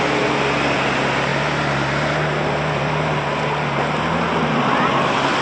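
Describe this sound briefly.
Cars driving past close by on a road, a continuous mix of engine and tyre noise.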